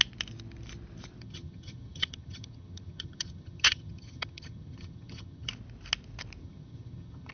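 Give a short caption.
Small screwdriver turning out the screws in the back of a plastic tracker case: a run of light, irregular clicks and ticks of metal on screw heads and plastic.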